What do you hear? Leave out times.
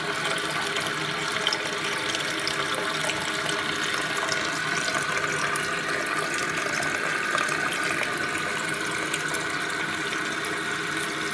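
Armitage Shanks Kensington toilet cistern refilling.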